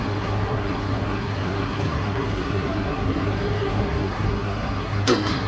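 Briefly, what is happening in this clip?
Heavy diesel machinery.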